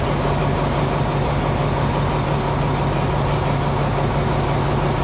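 Alsthom diesel-electric locomotive's engine idling steadily with an even low hum.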